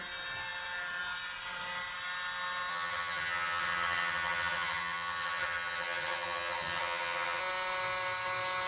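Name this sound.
electric blower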